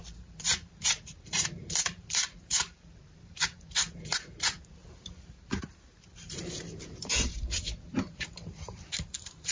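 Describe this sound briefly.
Irregular runs of short, quiet scratchy rubbing strokes from close hand work on a metal lens mount adapter, including cotton wool being wiped over it.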